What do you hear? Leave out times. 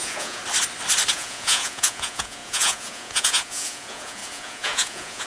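Writing on a board.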